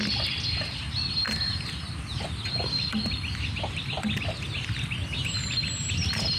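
Small birds chirping and twittering continuously, with a few short whistled notes, over a low steady rumble. A handful of sharp clicks or knocks come every second or two.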